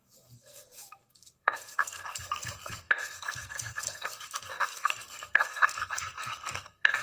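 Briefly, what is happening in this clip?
Stone pestle grinding and scraping garlic, shallots and shrimp paste on a flat stone mortar (cobek) in quick rubbing strokes.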